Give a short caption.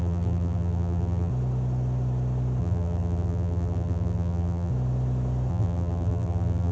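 Beechcraft Bonanza V35B's six-cylinder piston engine and propeller running steadily at low power while taxiing, heard as an even, unchanging drone inside the cabin.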